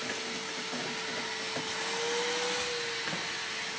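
Shop vacuum running steadily, sucking up concrete-block dust left from drilling through the wall, with a steady hum whose pitch rises a little past the middle and settles back.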